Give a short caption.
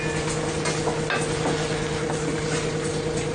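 Wooden spatula scraping and knocking against a steel kadhai and plate in a handful of short, separate strokes as steamed onions, tomatoes and cashews are scooped out.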